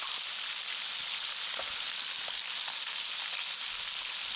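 Fish frying in hot oil and lard: a steady sizzle with a few faint pops.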